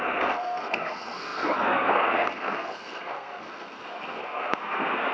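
Weak shortwave signal on 4750 kHz heard through the XHDATA D-608WB's speaker: mostly hiss and static that swells and fades every second or so. A faint steady whistle sits under the noise and stops about half a second in.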